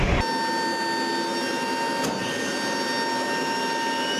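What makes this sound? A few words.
aircraft engine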